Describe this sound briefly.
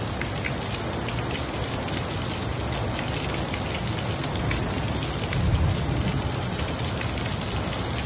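Heavy rain pouring steadily onto lawns, pavement and roofs: an even hiss full of tiny drop ticks.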